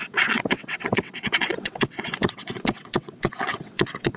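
Stylus tapping and scratching on a tablet screen during handwriting: an irregular run of sharp clicks, several a second, with faint scratching between them.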